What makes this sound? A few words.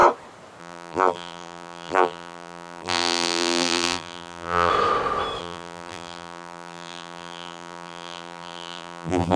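dog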